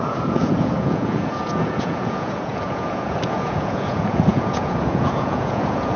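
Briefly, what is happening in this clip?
A goalkeeper's quick footsteps on artificial turf, with a few short thuds from a football being played, over wind on the microphone and steady outdoor background noise.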